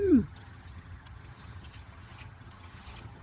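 A woman's brief wordless 'mmm', rising then falling in pitch, under half a second in, followed by a steady low rumble on the microphone.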